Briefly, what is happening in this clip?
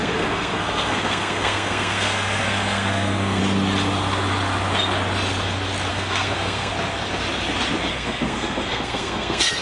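HO scale model freight train's cars rolling past on the track: a steady rattle of wheels on rail with a few sharp clicks over the rail joints.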